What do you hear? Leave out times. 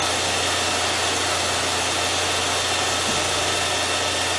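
Steady low hum under an even hiss, unchanging throughout: background noise of the recording with no other event.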